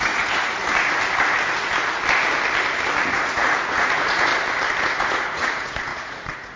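Congregation applauding, steady and then dying away near the end.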